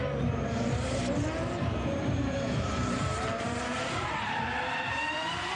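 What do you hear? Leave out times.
Two drift cars, a Nissan R33 Skyline and an RB25-engined Nissan S13, drifting in tandem: both engines rev up and down with the throttle while the tyres squeal and scrub without a break.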